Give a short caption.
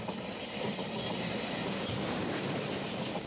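Freight train headed by two EF64 electric locomotives approaching and growing steadily louder.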